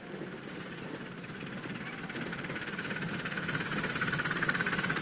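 Miniature steam locomotive, BR Britannia Class '70000 Britannia' in 7¼-inch gauge, working a loaded passenger train with rapid, even exhaust beats that grow louder as it approaches.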